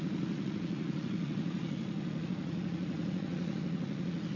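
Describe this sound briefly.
Cruise boat's engines running steadily with a low hum while its propellers churn the water, moving the boat off the dock.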